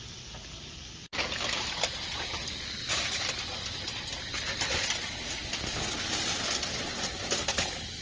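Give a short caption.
Food frying in hot oil.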